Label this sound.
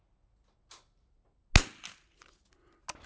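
rifle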